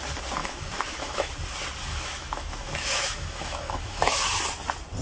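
Sea salt pouring from a paper pack into a glass bowl: a soft hiss of falling grains, louder in two short spells about two and a half and four seconds in.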